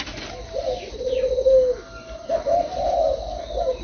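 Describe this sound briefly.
Spotted doves cooing repeatedly, the low coo phrases overlapping from more than one bird.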